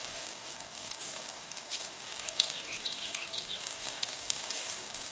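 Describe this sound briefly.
Dry black spruce twig tips and kindling snapping, rustling and crackling as a small fire is lit and fed.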